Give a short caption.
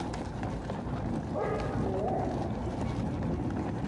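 A group of stray dogs eating and moving about on concrete, with scattered clicks and scuffs.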